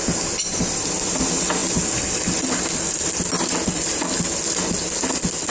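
Dried sliced onions sizzling in hot oil in a metal kadai, with a slotted spoon scraping and clinking against the pan as they are stirred. One sharp click under half a second in.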